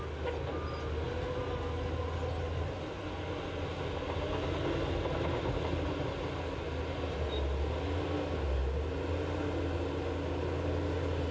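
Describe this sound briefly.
Heavy diesel engine of earthmoving machinery running steadily under load, slowly getting louder.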